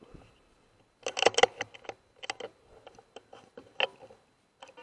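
Handling of an air rifle: a quick run of sharp mechanical clicks and clacks about a second in, then scattered single clicks and a sharper clack near four seconds.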